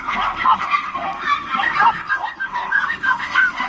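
Several chihuahuas yapping and barking at once in an overlapping high-pitched chorus: aggressive barking at a newly arrived dog. Two louder yaps stand out, a little under a second in and about two seconds in.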